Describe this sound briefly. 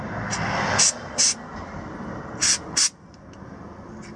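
Aerosol can of rubberized undercoating sprayed in several short hissing bursts onto bare drilled metal.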